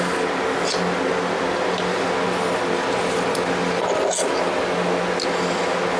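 Electric shop fan running with a steady hum. A few light clicks and a short clatter of small metal parts being handled are heard, the clatter about two-thirds of the way through.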